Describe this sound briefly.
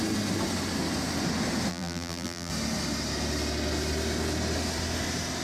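Steam locomotive hauling a train of coaches.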